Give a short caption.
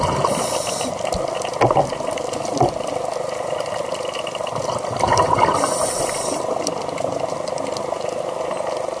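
A scuba diver breathing through a regulator underwater.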